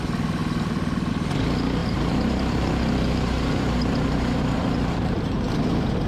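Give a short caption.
Racing kart engine running continuously at speed, recorded from the kart itself.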